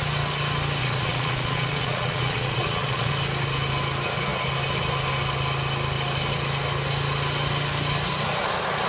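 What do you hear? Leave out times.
Small Briggs & Stratton engine of a home-built motorcycle running steadily under way. Its low note breaks and shifts a few times, over a constant haze of road and wind noise.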